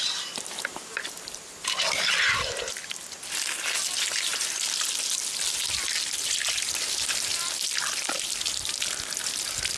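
A stream of water poured over tomatoes and eggplants held in the hands, splashing off the vegetables and spattering and dripping onto the ground, from about three and a half seconds in. Before it come a few light clicks and a short handling sound.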